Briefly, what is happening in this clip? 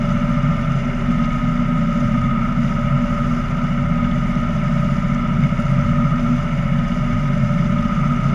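Small motor craft's engine running at a steady cruising speed, a constant drone with a steady higher whine over it and no change in pitch.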